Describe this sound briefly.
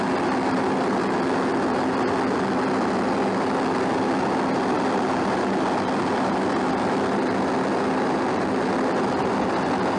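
International DT530 8.7 L inline-six turbo diesel engine running at a steady speed, with an even hum.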